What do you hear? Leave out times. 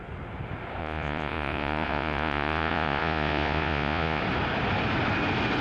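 Airbus A321 jet engines during its landing roll.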